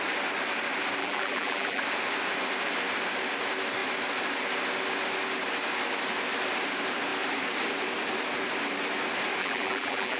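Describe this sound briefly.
Circular looms weaving yarn into tubular fabric, many running together: a loud, dense, unbroken mechanical clatter and hiss with a steady hum underneath.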